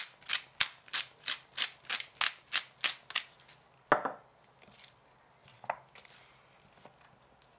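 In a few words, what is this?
pepper mill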